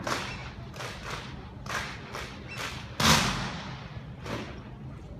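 Silent rifle drill: a string of sharp, separate slaps and thumps as a drill platoon strikes and handles its rifles in unison, the loudest impact about two and a half seconds in.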